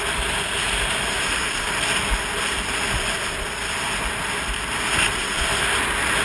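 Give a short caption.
Rushing wind on the microphone of a skier's body-worn camera, mixed with the hiss of skis sliding on snow during a downhill run. There are a few short low bumps.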